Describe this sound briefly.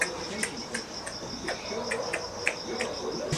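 Crickets chirping.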